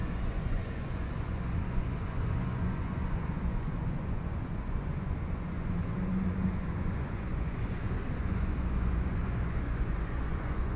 Walking on the road （ Linsen N. Rd.）from Nanjing E. Rd. to Minsheng E. Rd., Traffic Sound, Binaural recordings, Zoom H4n + Soundman OKM II
欣欣百貨 Zhongshan District, Taipei City, Taiwan